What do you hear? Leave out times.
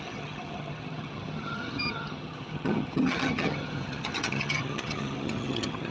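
Drink vending machine dispensing a bottle: a short beep.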